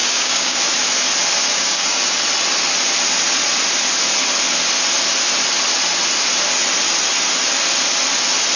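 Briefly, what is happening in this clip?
Steady, even hiss of a CNC machining center running a small 2-flute carbide ball end mill at about 20,000 rpm in a very light finishing pass on copper, with no chatter or cutting knocks.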